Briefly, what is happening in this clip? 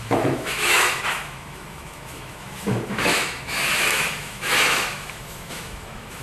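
Handling noise from a Makita JS1602 electric metal shear being picked up and turned over in the hand: about ten short, irregular scraping and rubbing noises. The shear's motor is not running.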